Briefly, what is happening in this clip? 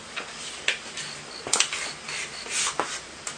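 Hand sanding inside the stator bore of an old electric motor, a folded sheet of abrasive paper rubbing on the metal in irregular scratchy strokes. Behind it an insect chirps in short pulsed trills that come and go.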